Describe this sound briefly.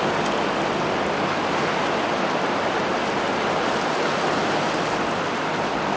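Sea surf washing on a rocky boulder shore, an even rushing noise with no single wave standing out.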